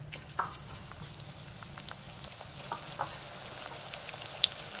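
Potato sticks deep-frying in hot oil in a wok, a steady sizzle with scattered crackles and pops that grows louder as more sticks go in. This is the second, high-flame fry that turns them crisp and golden brown.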